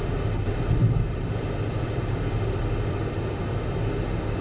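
Steady road and engine noise heard inside the cabin of a moving Mitsubishi car, with no voices coming over the CB radio; there is a slight swell about a second in.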